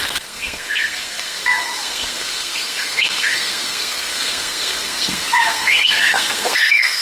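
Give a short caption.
Natural ambience of scattered bird calls and chirps.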